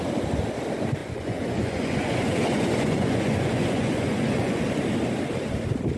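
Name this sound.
ocean waves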